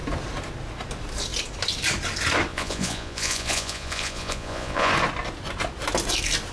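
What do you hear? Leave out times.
Packing tape on a cardboard box being slit with a retractable utility knife and pulled away, with intermittent scraping, tearing and cardboard rustling and a few sharp clicks.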